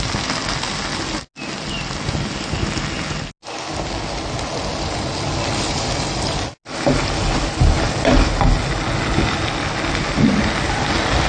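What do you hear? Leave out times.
Chopped tomatoes and onion sizzling and frying in a frying pan while a wooden spoon stirs them, with a few sharp knocks of the spoon against the pan.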